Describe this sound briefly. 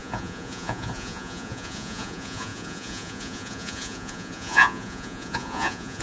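Rolled oats stir-frying with soy sauce and sesame oil in a nonstick frying pan: a steady sizzle with a spoon scraping and tapping against the pan.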